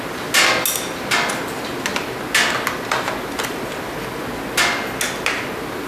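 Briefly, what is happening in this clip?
Irregular sharp clicks and light knocks of hard plastic as a Canon 60D DSLR body and its power adapter are handled and the battery compartment is worked, over a steady background noise.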